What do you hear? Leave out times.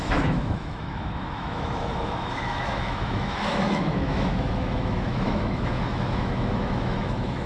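Volvo A40D articulated haul truck's diesel engine running at idle, steady throughout.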